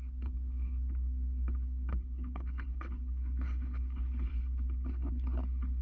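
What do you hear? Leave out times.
Boat engine running with a steady low drone, with frequent sharp clicks and knocks over it.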